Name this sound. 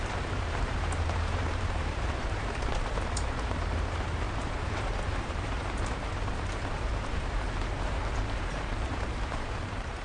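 rain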